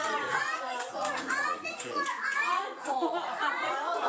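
Several young children's high-pitched voices chattering and calling out over one another, with no pause.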